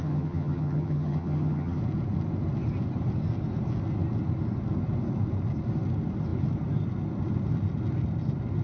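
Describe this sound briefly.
Steady low drone of an airliner cabin in flight: engine and airflow noise, even and unbroken.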